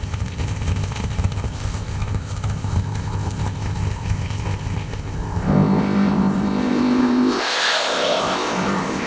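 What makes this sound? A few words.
drag car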